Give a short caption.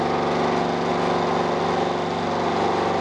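Milling machine running with its cutter gashing the leads on a ring gear's teeth: a loud, steady machine sound.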